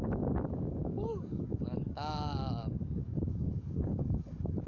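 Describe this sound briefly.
Steady, loud rushing of wind and surf at an open beach, rough on the phone microphone.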